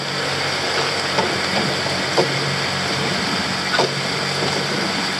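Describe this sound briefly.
A 1999 Honda CR-V's four-cylinder engine running as the car drives slowly over a rough dirt track. It carries a load of bamboo poles on the roof rack, and there are frequent knocks and rattles throughout.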